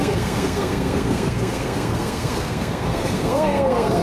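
Steady wind rushing over the microphone with a low, even rumble, while voices chatter briefly at the start and again near the end.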